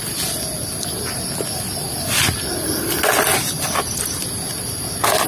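Muddy plastic toys knocking and clattering as they are dropped into a plastic mesh basket: three short bouts of knocks, the loudest about halfway through.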